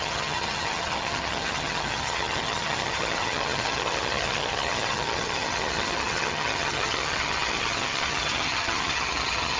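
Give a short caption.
Indo Farm tractor's diesel engine running steadily while it pulls a stone picker through stony soil, with a constant noisy clatter of soil and stones in the implement.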